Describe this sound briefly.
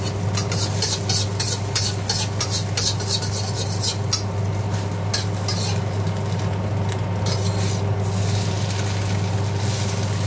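Beaten eggs sizzling in hot oil in a wok while a spatula stirs and scrapes them against the pan.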